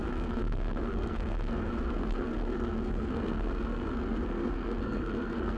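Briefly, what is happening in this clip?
Steady, loud rush of wind and road noise on a bicycle-mounted camera riding along a paved street, with a constant low rumble and an even hum that does not change.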